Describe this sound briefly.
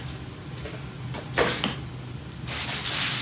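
Packaging being handled: a couple of sharp knocks of cardboard and camera gear.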